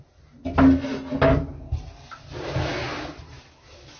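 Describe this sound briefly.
Hands working a ball of bread dough in a ceramic bowl.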